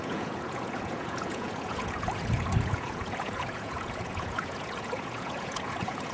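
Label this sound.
stream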